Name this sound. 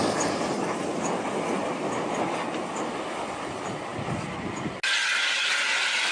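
steam train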